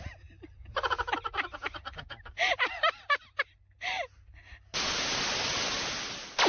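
Loud television-static hiss used as a transition effect. It ends in a quick falling tone and cuts off suddenly. Before it come short vocal exclamations.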